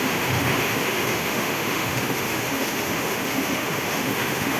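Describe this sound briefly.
Heavy rain falling steadily in a thunderstorm.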